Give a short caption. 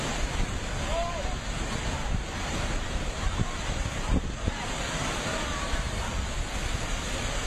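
Heavy sea waves surging over a rock shelf and flooding a natural rock pool, seawater rushing in and pouring back off the ledges in a steady roar of surf. Wind buffets the microphone.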